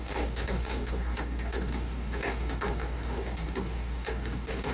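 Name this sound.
clicking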